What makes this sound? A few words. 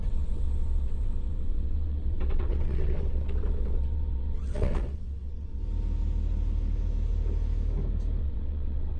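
bus engine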